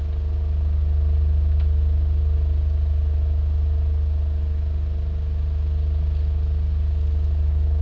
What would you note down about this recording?
chest punching hum of a industrial water pump